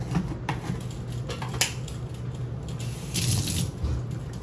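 A ceramic mixing bowl handled and shifted on a granite counter: a few light clicks and knocks, and a short hiss about three and a half seconds in, over a steady low hum.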